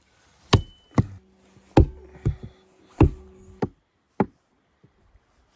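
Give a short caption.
Hatchet chopping through beef and bone on a wooden board.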